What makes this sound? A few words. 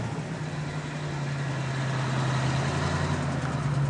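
car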